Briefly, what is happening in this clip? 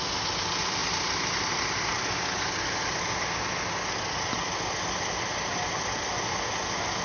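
Vehicle engines idling steadily, with a constant even hiss over them.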